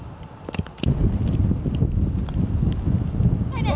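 A single sharp click of a golf wedge striking the ball on a chip shot, under a second in, followed from about a second in by loud, gusting wind buffeting the microphone. Near the end, a short voice rises and falls in pitch.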